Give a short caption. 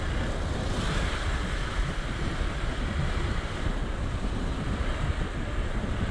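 Wind rushing over the microphone of a moving motorcycle, steady throughout.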